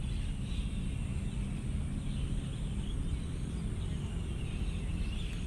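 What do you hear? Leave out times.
Outdoor ambience of many small birds chirping and twittering, scattered short calls over a steady low rumble.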